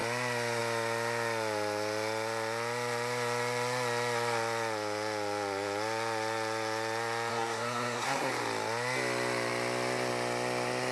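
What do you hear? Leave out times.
Vintage McCulloch 895 two-stroke chainsaw cutting through a large log at full throttle, its engine pitch wavering up and down as the chain loads and eases in the wood.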